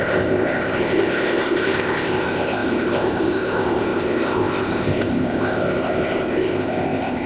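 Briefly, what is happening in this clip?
A pack of 500 cc kart cross buggies racing on a dirt track. Several engines run at once, revving up and down as the cars accelerate and brake through the corners.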